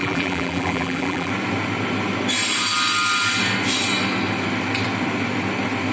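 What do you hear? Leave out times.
An old circular saw mounted as a table saw starts up and runs with a steady motor hum.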